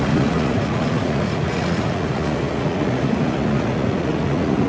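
State Railway of Thailand passenger coaches rolling past on the track: a steady rumble of wheels on the rails.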